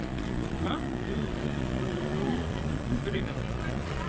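Steady street traffic noise with a motor vehicle engine running close by, and people's voices in the background.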